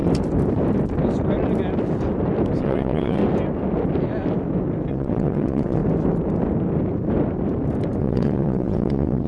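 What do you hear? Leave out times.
Steady wind rumble on the microphone with scattered clicks and knocks from handling a netted lake trout and landing net in an aluminum boat.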